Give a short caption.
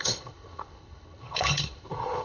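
Steel gearbox parts (a synchro hub with its keys and synchro rings) being handled and fitted: irregular sharp metal clicks and clinks.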